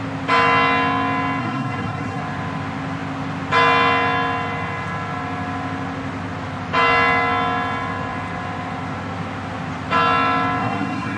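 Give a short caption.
The Kremlin's Spasskaya Tower clock striking the hour on its big bell.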